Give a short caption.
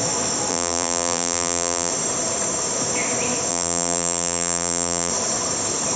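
Rainforest insects trilling in a steady, high-pitched chorus.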